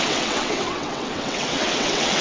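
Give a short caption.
Small waves washing onto the shore.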